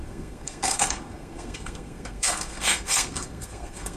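Plastic clicks and scrapes as the battery is pulled out of an SMRC ICAT5 folding drone: a few short, faint clicks spread over several seconds.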